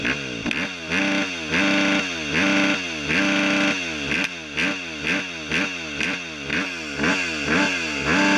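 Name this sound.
motorcycle engine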